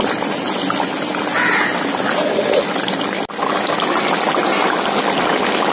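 Thin chicken curry gravy bubbling at a hard boil in a wide metal pan as it reduces. There is a sharp knock of a metal slotted spatula against the pan near the start.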